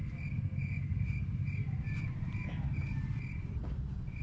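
Steady low rumble, like a motor running, with a short high chirp repeating evenly about twice a second, like an insect.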